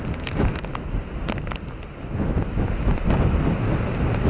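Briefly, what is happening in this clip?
Typhoon wind gusting hard into the microphone with a loud, rumbling buffet over the hiss of heavy rain.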